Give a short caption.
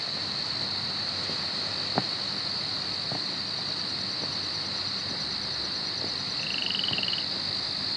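Night ambience: a steady high-pitched insect chorus.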